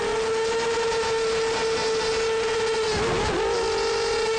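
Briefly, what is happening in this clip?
Quadcopter's Sunnysky 2204 2300KV brushless motors spinning Gemfan 6045 props, heard through the onboard camera: a loud, steady buzzing whine whose pitch rises and falls with throttle.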